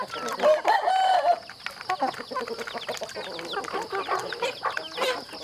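A flock of chickens clucking as they feed together, with beaks tapping at the feed trough in quick irregular clicks. A louder drawn-out call rises above them about a second in.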